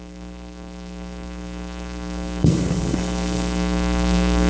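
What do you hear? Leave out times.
Electrical mains hum from the sound system, a steady buzz that grows steadily louder.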